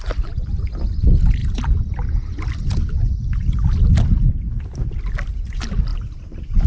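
Kayak paddling: a double-bladed paddle dipping and pulling through calm water in alternating strokes, with splashes and drips, over a low wind rumble on the microphone. A stronger low thump comes about one and a half seconds in.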